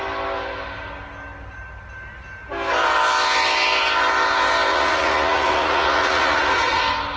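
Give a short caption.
CSX freight locomotive's air horn sounding its grade-crossing signal.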